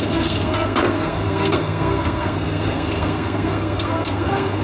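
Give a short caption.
Kitchen utensils and dishes clinking: irregular light taps and clicks, with a steady low hum underneath.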